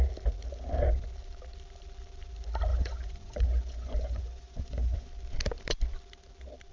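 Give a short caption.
Underwater camera audio while a speargun is carried over a reef: muffled low rumbling and bumping of water movement, with a faint steady hum. Several sharp knocks stand out.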